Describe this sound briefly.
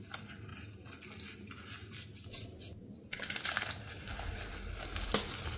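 A crunchy, powdery reform block made with fizzy water being crushed by hand.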